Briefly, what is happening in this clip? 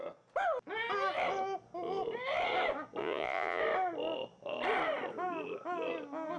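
A man making wordless, animal-like cries: a quick run of short yelps and howls that rise and fall in pitch, with brief breaks between them.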